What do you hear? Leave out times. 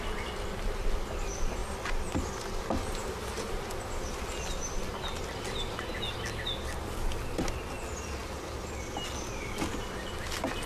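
Honeybees buzzing around an open hive, with three sharp clicks of a metal hive tool against the wooden frames as burr comb is scraped off the top bars.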